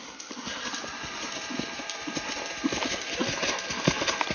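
Hoofbeats of a young Friesian horse trotting under saddle on an arena's sand footing, a run of dull thuds a few per second that grow louder toward the end as the horse comes close.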